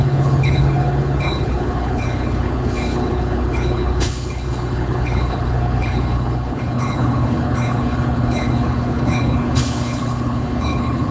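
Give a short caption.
Metra EMD F40PH diesel locomotive running as it hauls a commuter train past.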